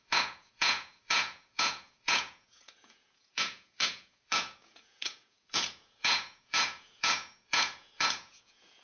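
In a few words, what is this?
hammer on anvil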